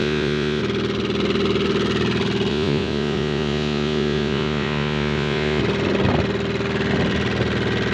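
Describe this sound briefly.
A fishing boat's engine running steadily while trolling, a constant drone with a strong low hum, over the rush of water along the hull.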